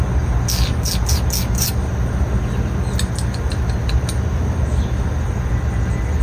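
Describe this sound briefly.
Small perched bird giving a quick run of five sharp, high chip notes.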